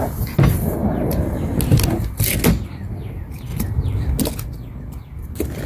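Claw of a claw hammer prying a glued-in battery out of an Apple mouse's aluminium shell: scraping and creaking broken by sharp cracks and snaps as the glue and plastic give, the loudest under half a second in.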